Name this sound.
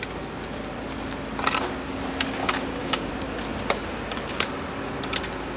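hoe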